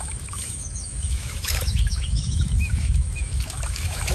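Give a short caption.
Pond water sloshing and dripping as hands work through a wet bamboo-framed fishing net, with a few short, sharp splashes.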